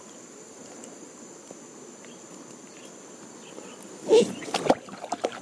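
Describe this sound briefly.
River ambience: moving water and a steady high insect drone.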